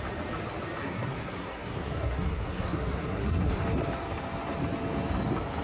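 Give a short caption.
Komatsu D51PXi crawler dozer's diesel engine running under load with track noise.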